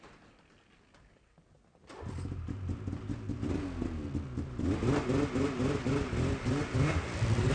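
Snowmobile's 800 cc two-stroke engine starting about two seconds in, then idling with an unsteady, wavering pitch, growing louder about five seconds in.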